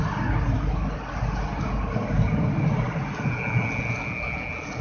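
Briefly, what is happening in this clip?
Road traffic ambience.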